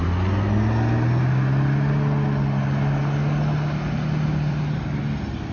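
Lada Niva and GAZ-69 off-road engines revving hard as the two launch side by side through deep mud in a drag race. The engine pitch climbs over the first second or so, holds at high revs, then eases off near the end.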